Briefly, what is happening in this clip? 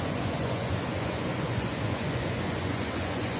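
Whitewater of a mountain river cascading over rock boulders in a series of small falls.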